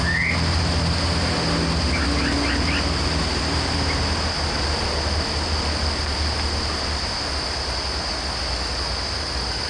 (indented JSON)
{
  "title": "Zhong Lu Keng Wetlands, Puli Township, Nantou County - Bird calls",
  "date": "2015-08-26 08:03:00",
  "description": "Cicada sounds, Bird calls\nZoom H2n MS+XY",
  "latitude": "23.94",
  "longitude": "120.92",
  "altitude": "503",
  "timezone": "Asia/Taipei"
}